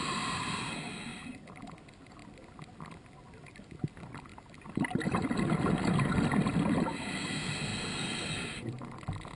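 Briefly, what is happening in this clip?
A scuba diver breathing through a regulator underwater.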